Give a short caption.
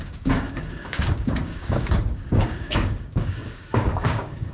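Footsteps on loose corrugated galvanized steel roofing sheets.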